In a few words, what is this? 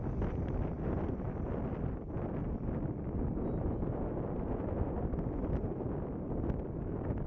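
wind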